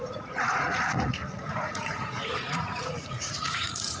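Water from a hose splashing and trickling, with a louder splash about half a second in followed by a sharp knock just after a second in.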